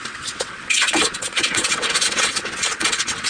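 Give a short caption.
Metal strut channel being handled and fitted against a timber beam from an aluminium ladder: irregular scraping and light metallic clicks and taps, coming in bursts with short quiet gaps between.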